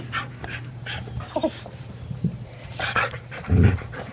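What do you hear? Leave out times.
Dogs playing: panting and scuffling, with a few short rising whines, over a steady low hum.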